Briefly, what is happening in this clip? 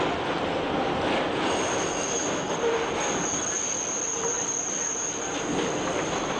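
Kawasaki R160B subway train running through a tunnel, a loud steady rumble of wheels on track heard from inside the car.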